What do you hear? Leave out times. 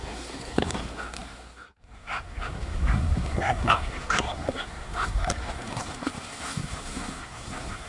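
German shepherd panting hard as it runs through dry grass during a retrieve, with repeated short rustles and footfalls.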